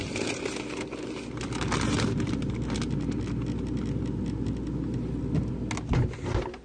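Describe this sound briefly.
A plastic bag holding a garment crinkles and rustles as it is pushed into a freezer, over a steady low hum.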